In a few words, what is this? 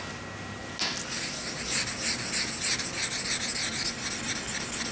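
whetstone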